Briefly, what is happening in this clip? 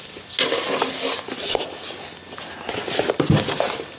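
Sunglasses packaging being handled: irregular taps, clicks and rustles of a black box and paper inserts in the hands.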